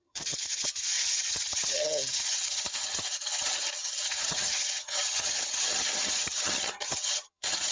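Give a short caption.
Stick (SMAW) welding arc from a 1/8-inch E6011 electrode set at about 80 amps, struck at a tie-in on a vertical root pass. A few short stuttering strikes come first.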